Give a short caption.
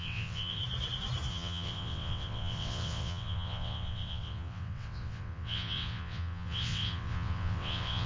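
Small songbird singing: a run of short chirps.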